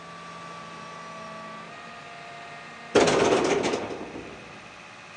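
John Deere excavator running with steady mechanical tones that shift about two seconds in. A little after three seconds there is a sudden loud rush of dirt spilling from the bucket onto the spoil pile, fading over about a second.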